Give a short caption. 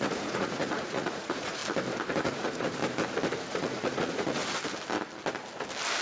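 Consumer New Year's fireworks going off in quick succession: many shots launching and bursting overhead.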